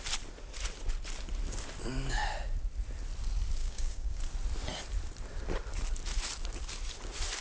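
Footsteps and clothing rustle through dry grass, over a steady low wind rumble on the microphone. A short grunt comes about two seconds in.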